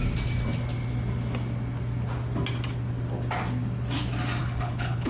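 Restaurant room tone: a steady low hum with a few light clinks of tableware, mostly around the middle.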